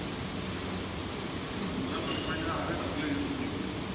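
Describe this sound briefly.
Badminton rackets hitting a shuttlecock during a rally.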